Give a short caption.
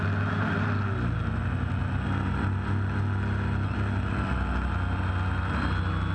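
Multicopter's electric motors and propellers buzzing steadily in flight, heard from the camera on board.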